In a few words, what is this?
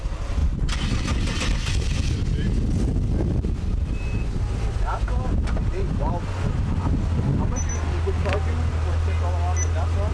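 convertible roof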